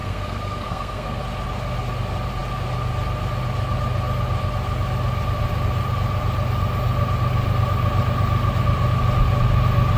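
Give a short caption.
Train running with a steady low hum and a steady high tone, growing gradually louder as it comes closer.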